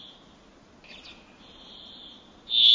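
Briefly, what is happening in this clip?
Brambling singing.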